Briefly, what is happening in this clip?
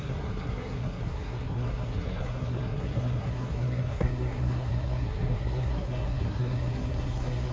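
Class A motorhome driving, heard from inside the cab.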